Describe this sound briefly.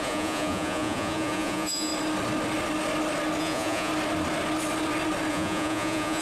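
Workshop machinery running with a steady pitched drone, broken by irregular sharp metallic clanks of steel parts being handled and drilled.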